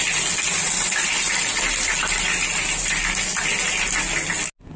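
Masala-coated prawns deep-frying in hot oil: a steady sizzling hiss with scattered crackles, which cuts off abruptly near the end.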